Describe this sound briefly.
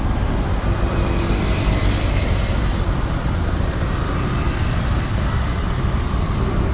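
Road traffic on a busy street: a steady rumble of passing cars' engines and tyres.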